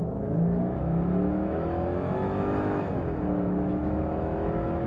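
1996 Jaguar XK8's V8 on its standard exhaust, heard from inside the cabin under full-throttle acceleration in sport mode. The engine note climbs steadily in pitch, drops sharply as the automatic gearbox upshifts about three seconds in, then climbs again.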